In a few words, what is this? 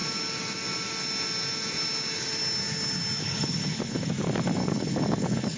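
ducted fan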